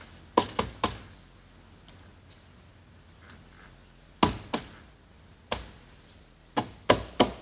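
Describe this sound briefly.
Sharp taps and knocks in small clusters, about a dozen in all, from hands working on a car door panel.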